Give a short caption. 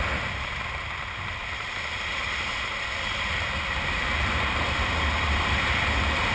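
Steady wind rushing over a body-worn camera's microphone during a parachute descent under an open canopy.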